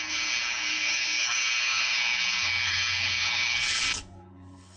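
Electric hair trimmer running with a steady buzz, a little louder from about one and a half seconds in, then switched off suddenly near the end.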